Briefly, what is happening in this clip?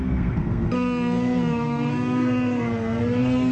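Snowmobile engine revving up and down as the sled is ridden through deep snow.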